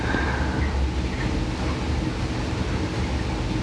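Steady low rumble with a hum and no change.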